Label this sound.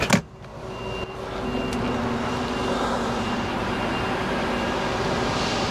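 truck engine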